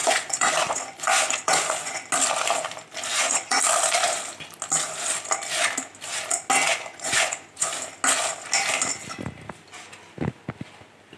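A spatula stirs and tosses crispy fried corn kernels around a stainless-steel mixing bowl, scraping and rattling about twice a second. The stirring stops about nine and a half seconds in, leaving a few light knocks.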